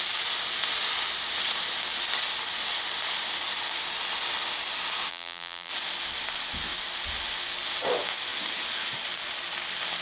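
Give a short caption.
Salted ground-beef burger patty searing in hot fat in a cast iron skillet.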